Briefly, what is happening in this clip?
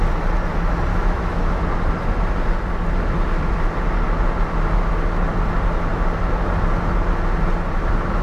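Steady, loud road and wind noise of a moving car, picked up by a camera held at the side window.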